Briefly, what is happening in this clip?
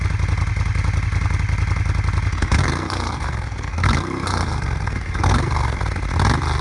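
Moto Guzzi Griso's transverse V-twin engine idling.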